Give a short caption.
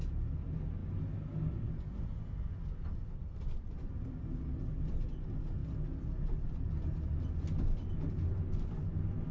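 Inside a taxi's cabin on the move: a steady low rumble of engine and road noise.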